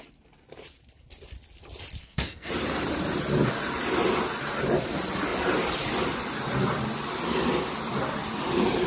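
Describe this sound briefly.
Pressure washer jet hissing steadily as it rinses a car's side panels, with water spattering onto gravel.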